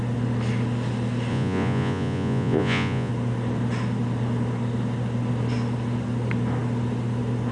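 Steady low hum of room tone, with one short sharp click about two and a half seconds in.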